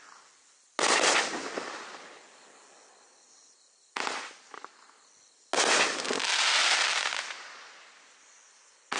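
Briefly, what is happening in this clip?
Raccoon Fireworks 'Meteor Shower' consumer cake firing shot after shot.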